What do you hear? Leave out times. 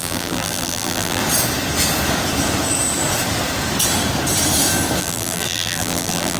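Freight train of autorack cars rolling steadily past a grade crossing: a continuous rumble and clatter of steel wheels on the rails.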